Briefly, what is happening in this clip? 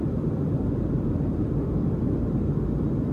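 Steady low cabin noise inside a Boeing 737-700 on approach: its CFM56-7B engines and the airflow over the fuselage, heard as an even, unchanging rumble.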